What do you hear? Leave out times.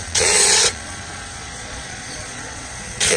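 Carbide burr in a cordless rotary tool grinding the cast-aluminium port of a Predator 212 cylinder head in sweeping porting strokes.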